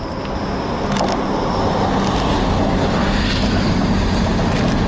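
A train passing close by on the railway line: a steady rumble that swells over the first second or two and stays loud.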